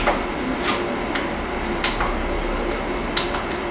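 A series of sharp plastic clicks at irregular intervals as input-selection buttons are pressed, over the steady whir of a running LCD projector's cooling fan.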